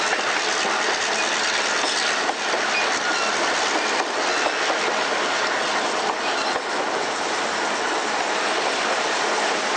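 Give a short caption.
Moving train heard from on board beside the diesel locomotive: a steady noise of wheels running on the rails with a clickety-clack of rail joints and faint wheel squeal now and then.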